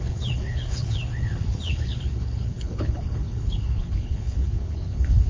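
Songbirds chirping: a run of short, quick, falling notes, about two a second, that thins out after the first few seconds, over a steady low rumble.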